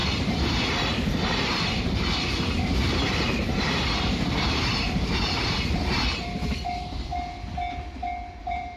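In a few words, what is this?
freight train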